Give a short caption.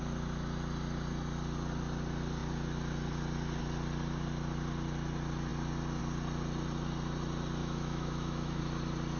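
Gas engine of a Norwood LM29 portable band sawmill running at a low speed.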